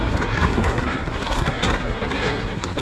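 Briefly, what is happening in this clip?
Mountain bike riding down a rough trail: tyres rolling over dirt and rock, with a steady low rumble and many small knocks and rattles from the bike.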